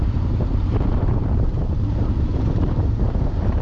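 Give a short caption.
Wind buffeting the microphone of a motorcycle-mounted camera while riding at steady speed, with the motorcycle's engine and tyre noise underneath.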